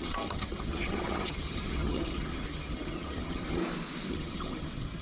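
An insect calling in short, high, steady-pitched notes that repeat every second or so. A sharp click comes about a third of a second in, and a low rumble starts near the end.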